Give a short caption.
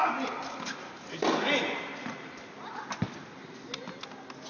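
Tennis balls struck by rackets and bouncing on an indoor court during a rally.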